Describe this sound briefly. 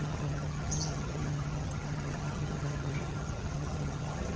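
Steady low hum of a small canal boat's motor under way, with a faint steady whine.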